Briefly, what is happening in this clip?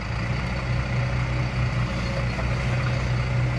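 Scrap lorry's engine running steadily to work its hydraulic loader crane, with scrap metal clanking and banging now and then.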